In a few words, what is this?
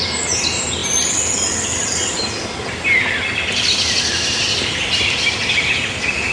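waterfall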